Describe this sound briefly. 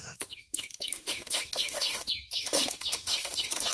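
Plastic-bottle fish trap and plastic jar being handled as the small fish are emptied from one into the other: rattling, clicking and knocking of thin plastic.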